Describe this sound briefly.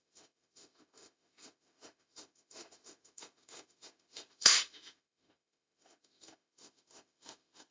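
A small knife slicing kernels off an ear of fresh green corn against a glass cutting board.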